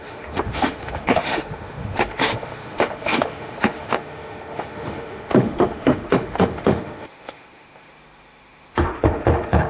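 A series of sharp knocks, two or three a second, stopping about six and a half seconds in; after a short lull a quicker run of about seven knocks follows.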